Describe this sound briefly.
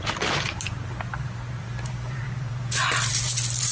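Plastic shopping bag rustling and crinkling close by in repeated bursts, over a steady low hum.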